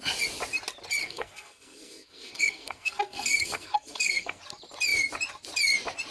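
Trolley jack being pumped to raise the car, its handle and pivots squeaking once per stroke, a short high squeak about every second, with a few knocks and a sharp metal clank about three seconds in.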